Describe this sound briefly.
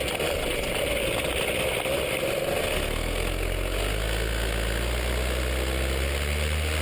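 An engine running and being throttled.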